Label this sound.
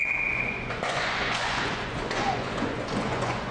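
whistle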